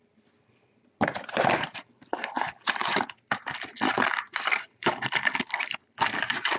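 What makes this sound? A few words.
plastic wrap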